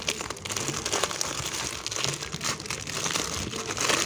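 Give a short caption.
Clear plastic bag crinkling and rustling continuously as hands unwrap a circuit board from it, full of small sharp crackles.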